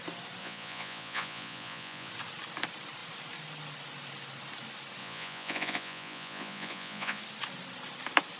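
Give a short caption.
Scattered light clicks and taps as a homemade plastic sliding seeding board and a cell tray are set down, slid and lifted.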